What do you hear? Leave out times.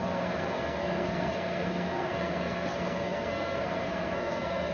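Steady industrial machinery hum with several held tones, typical of a steel coil plant's cranes and line equipment.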